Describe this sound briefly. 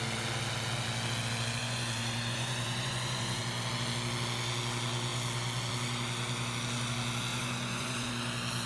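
Two diesel tractors running hard under heavy load, chained back to back in a tractor tug-of-war, with a steady loud engine drone that holds for the whole stretch. Black exhaust smoke shows the engines are labouring.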